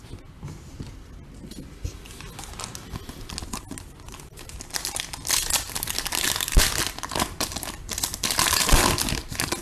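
Foil wrapper of a Panini Optic basketball card pack being torn open and crinkled by hand. Faint card handling comes first, then loud crinkling and tearing from about four and a half seconds in, with a couple of sharp cracks.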